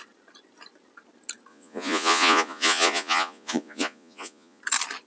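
Crispy French fries being bitten and chewed close to the microphone: a dense run of crunching about one and a half seconds in, then a few short crunches near the end.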